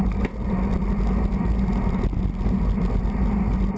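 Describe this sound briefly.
Steady, loud wind rush buffeting a handlebar-mounted camera's microphone as a road bike rides at race speed in a pack, with a few sharp clicks.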